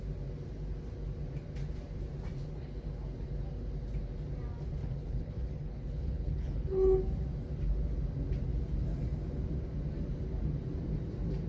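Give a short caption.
A train running along, heard from inside the passenger carriage: a steady low rumble with a faint steady hum.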